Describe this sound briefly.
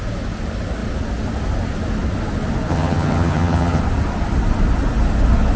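Street traffic with a city bus passing close by.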